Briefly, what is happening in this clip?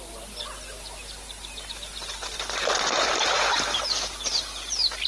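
Many high chirping and twittering calls, some quick rising and falling whistles, go on all through.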